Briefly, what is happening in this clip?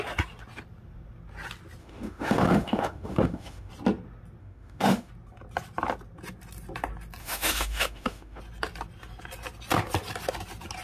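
Cardboard box of chocolate eggs being torn open and handled: cardboard tearing and flaps scraping, with scattered sharp clicks and knocks.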